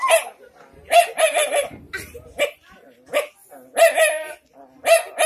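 A man imitating a house dog's warning barks at a stranger with his voice: a series of about a dozen short barks in twos and threes, with a short rising whine near the end.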